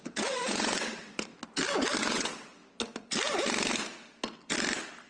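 Impact wrench tightening the wheel nuts of a Rolls-Royce Silver Cloud III wheel, running in several short rattling bursts with brief pauses between them.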